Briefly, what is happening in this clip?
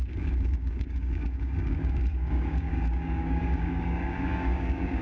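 Fiat Seicento rally car's engine running hard, heard from inside the cabin, with heavy road and suspension rumble from the rough stage surface.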